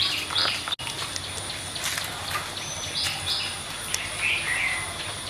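Birds chirping in short repeated calls over a steady low background noise, with the sound cutting out for an instant about half a second in.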